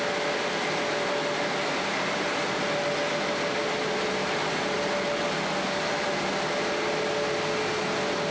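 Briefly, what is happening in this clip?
HDPE pipe extrusion line running: a steady machine drone with a constant noisy hiss and a few held tones, unchanging in level.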